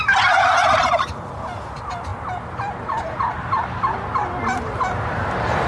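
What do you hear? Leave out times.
Flock of domestic turkeys gobbling.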